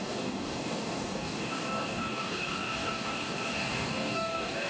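Hanshin 5500 series commuter train pulling into the station: a steady rumble of the cars rolling in, with a high steady whine joining about one and a half seconds in as it slows.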